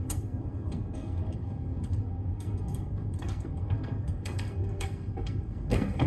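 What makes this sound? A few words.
door latch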